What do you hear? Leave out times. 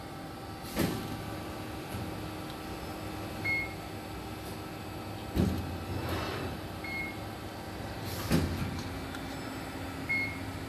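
Amada RG-80 hydraulic press brake running under power.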